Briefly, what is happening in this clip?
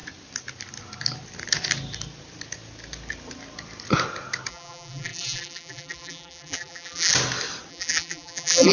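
Plastic pieces of a Z-Vulcano pyramid twisty puzzle clicking and scraping faintly as they are turned and worked by hand, in scattered small clicks with a few louder ones. The turns are stiff and only go a little way.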